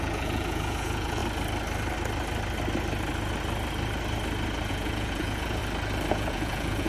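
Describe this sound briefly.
John Deere 5525 orchard tractor's three-cylinder diesel engine running steadily near idle.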